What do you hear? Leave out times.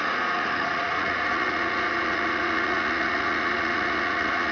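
Motorcycle engine running steadily at road speed.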